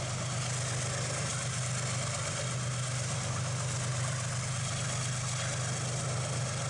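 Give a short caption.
Steady engine drone with an even rush of wind noise, heard from a motorcycle riding alongside diesel freight locomotives. The low hum holds one pitch, with no revving or pauses.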